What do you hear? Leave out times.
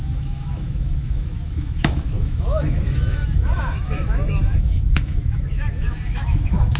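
Low rumble of wind buffeting the microphone, with distant voices calling out on the field and a few sharp clicks.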